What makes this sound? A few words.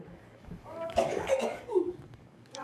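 cough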